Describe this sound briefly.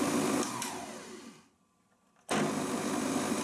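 Moulinex Masterchef 750 Duotronic food processor's 500 W motor running with an empty bowl.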